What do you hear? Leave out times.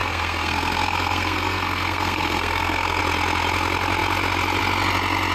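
Zetor 7745 diesel tractor engine running steadily under load while pulling a plough, growing louder as the tractor draws near.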